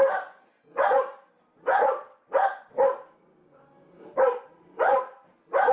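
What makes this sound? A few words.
dog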